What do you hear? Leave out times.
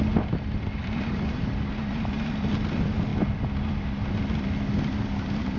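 Motorcycle engine running at a steady pitch while riding a loose gravel road, heard from a helmet-mounted camera with wind noise on the microphone.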